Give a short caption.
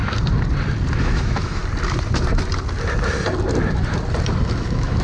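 Electric mountain bike ridden fast down a dirt forest trail: steady wind and tyre rumble with frequent rattles and knocks from bumps, and a faint motor whine that drifts up and down in pitch.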